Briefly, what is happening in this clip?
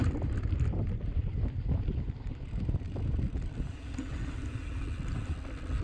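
Wind buffeting the microphone over the tyre and rattle noise of a cyclocross bike ridden hard across rough ground, with scattered sharp rattles.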